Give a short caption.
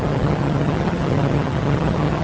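River rapids: a fast mountain river rushing over rocks in a steady, loud rush of water.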